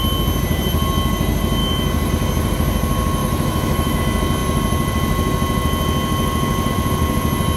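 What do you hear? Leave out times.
Cabin noise of a Kawasaki-Vertol KV-107 (HKP 4) twin-turbine tandem-rotor helicopter during take-off, heard from inside the cabin: a loud, steady low rumble with several steady high whining tones over it, unchanging throughout.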